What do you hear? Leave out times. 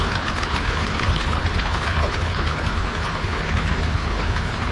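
HO-scale model trains running on the layout's track: the metal wheels of a long rake of tank wagons rolling steadily over the rails, a dense patter of fine clicks over a constant rolling hiss.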